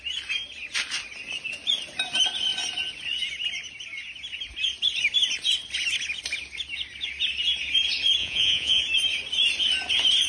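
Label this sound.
bird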